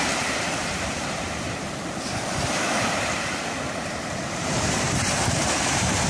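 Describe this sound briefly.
Small ocean waves breaking and washing up a sandy beach against rock.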